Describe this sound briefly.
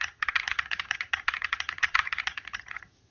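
Steady fast typing on an OwLab Jelly Epoch custom mechanical keyboard, with lubed and filmed Durock POM linear switches, a polycarbonate plate and SA-profile keycaps.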